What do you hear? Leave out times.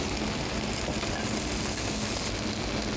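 Scallops and their juices sizzling in the shells on a wire grill over a portable gas stove's flame, with light crackles.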